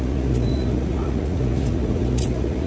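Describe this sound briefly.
Steady low electrical hum of a refrigerated drinks cooler standing open, with a few faint high beeps and light clicks.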